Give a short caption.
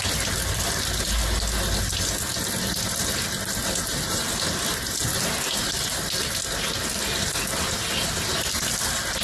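Warm water from a tap's shower-spray head running steadily and splattering over hands and a piece of fabric held under it, with a constant crackle of drops, as the water-soluble film on the fabric is rinsed away.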